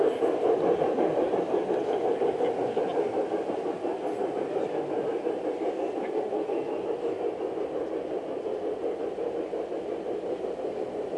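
G-scale garden railway train of coaches rolling along the track, its wheels making a steady rumble with rapid clicking that slowly fades as the train moves away.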